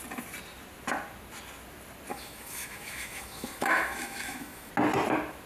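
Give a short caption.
Light handling clicks on a restored wooden-box manual coffee grinder.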